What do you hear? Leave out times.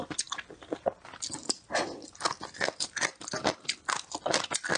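Close-miked eating of wonton soup.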